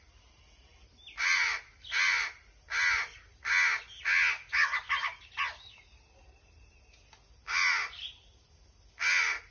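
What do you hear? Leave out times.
A hungry tame crow cawing loudly again and again as it is hand-fed, begging for food.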